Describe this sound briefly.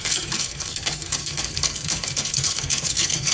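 Wire whisk stirring briskly in a stainless steel bowl of hot water, dissolving African black soap that still has a few lumps left: a fast clatter of wire against metal and liquid.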